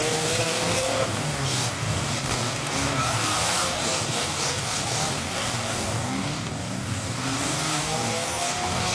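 Four-cylinder demolition derby cars running and revving hard, their engine pitch rising as they accelerate near the start and again near the end, over a steady din of engines.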